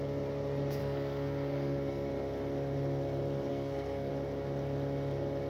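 Motorboat engine running steadily at an even speed, with a brief click about a second in.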